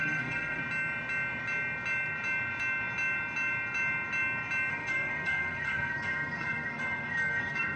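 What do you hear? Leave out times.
Railroad grade-crossing warning bell ringing steadily in rapid, even strokes while the crossing gates are down.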